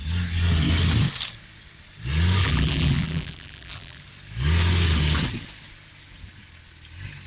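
Nissan Patrol Y60 off-road prototype on 37-inch tyres revving in three short bursts, the engine pitch rising each time, then falling back to idle. It is straining to climb over rocks and may be stuck.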